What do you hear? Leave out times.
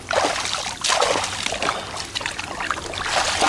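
Hands sloshing and splashing through shallow, muddy pond water, groping in the silt, in irregular bursts.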